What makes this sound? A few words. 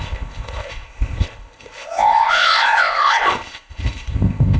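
child voice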